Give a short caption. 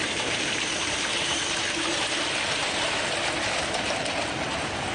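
Gauge 3 live steam model train, a spirit-fired locomotive modelled on a Prussian P4 pulling tinplate coaches, running on metal tinplate track: a steady metallic rattling with a fast fine clicking.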